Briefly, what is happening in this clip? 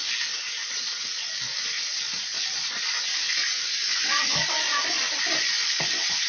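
Whole fish sizzling as it fries in hot oil in a wok: a steady hiss.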